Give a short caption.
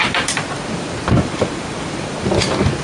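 Scattered light metallic clicks and taps as hands work the rangefinder's metal optics housing, whose two halves, held on positioning pins, are being worked apart.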